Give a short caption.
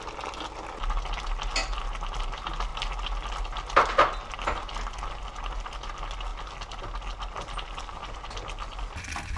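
Pot of spicy sandfish stew bubbling at a steady boil, with a few sharper clicks standing out now and then.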